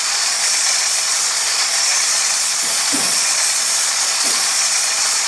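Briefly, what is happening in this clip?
Drill spinning a diamond hone inside a new valve guide of a cast-iron Pontiac 455 cylinder head, running steadily to bring the guide out to its oil clearance.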